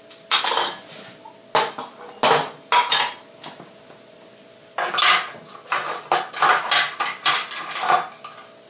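Clinks and scrapes of a brush against a medium cup and palette as the palette is wetted with oil painting medium. They come in several short clusters, with the busiest stretch in the middle.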